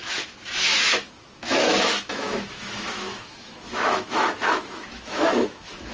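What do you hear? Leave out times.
Scrubbing on the plastic grille cloth of a Marshall combo amp cabinet.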